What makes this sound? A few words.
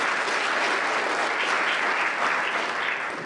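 applause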